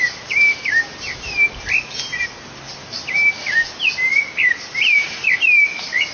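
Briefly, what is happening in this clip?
Rufous-bellied thrush singing: a string of short, clear, slurred whistled notes in two phrases.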